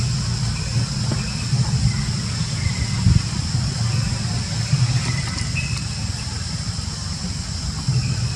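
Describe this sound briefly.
Outdoor ambience: a steady high-pitched insect drone with short bird chirps now and then, over a low steady rumble.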